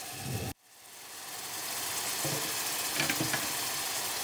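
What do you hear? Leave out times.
Diced onions sizzling in oil in a saucepan, a steady frying hiss.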